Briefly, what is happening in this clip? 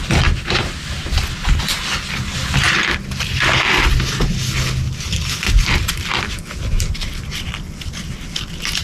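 Nylon webbing rustling and sliding as it is threaded through plastic buckles and slides, with scattered light clicks and knocks of the plastic hardware against the cutting mat.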